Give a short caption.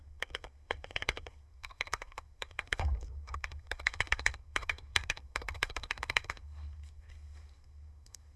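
Sound test of an Akko MOD007 aluminium-plate mechanical keyboard with lubed and filmed JWK Black linear switches and Akko ASA keycaps: a steady run of fast keystrokes, clean with some thack.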